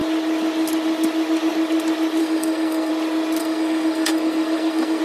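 Broccoli florets being broken off the stalk by hand on a wooden board: a few faint snaps and one sharp snap about three and a half seconds in, over a steady electrical hum.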